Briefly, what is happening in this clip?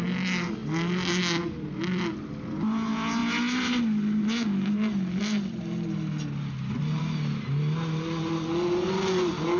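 Honda Civic rally car driven hard on a loose gravel stage: the engine revs up and down again and again with throttle and gear changes, pitch falling and climbing through the corners.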